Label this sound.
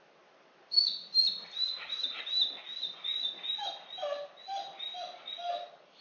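dog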